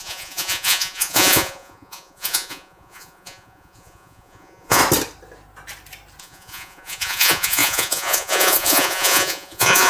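A metal cake tin being handled to free a baked sponge layer. There are a few sharp metallic clicks and knocks, and a stretch of scraping and rattling near the end.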